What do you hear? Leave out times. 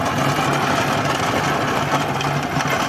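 Mahindra Yuvraj mini tractor's single-cylinder diesel engine running steadily under load while driving a rotavator through dry soil.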